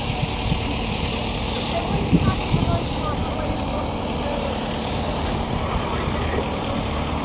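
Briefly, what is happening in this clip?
Wind buffeting the microphone as a dense low rumble.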